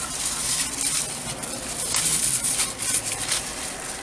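Crinkling and tearing of thin plastic as wrapped plastic cutlery packets are opened by hand and with the teeth, in short irregular bursts over a steady background hiss.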